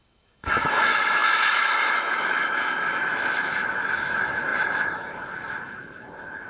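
Liquid-fuel rocket engine burning liquid oxygen and ethanol, igniting suddenly about half a second in with a loud, steady roar that carries a hiss and a band of tones. The roar holds for about four seconds, then fades gradually.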